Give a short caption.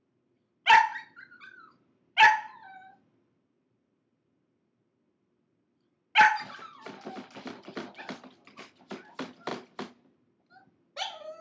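A six-month-old pug puppy shut in a plastic crate, barking and yelping in protest at being confined.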